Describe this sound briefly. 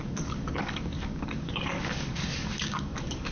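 Close-up chewing and mouth sounds of a person eating chewy Korean rice cakes (tteokbokki), heard as an uneven string of short clicks and smacks.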